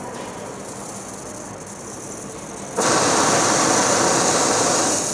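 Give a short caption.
Oxy-acetylene welding torch flame, burning acetylene from a calcium carbide generator mixed with oxygen, giving a steady hiss.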